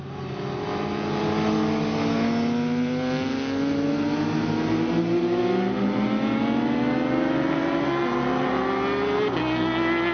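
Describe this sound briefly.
Several superbike racing motorcycles accelerating hard up through the gears. Their engine notes climb and drop sharply at each upshift, the strands overlapping as the bikes pass one another.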